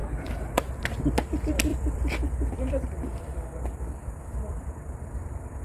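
A handful of sharp, irregular clicks in the first couple of seconds over a low outdoor rumble, with faint voices in the background.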